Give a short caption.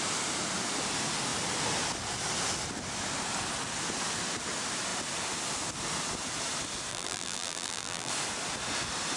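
Rough ocean surf surging and breaking steadily against a basalt rock shelf in a narrow inlet, a continuous churning rush of water with no single big crash standing out. Wind rumbles on the microphone underneath.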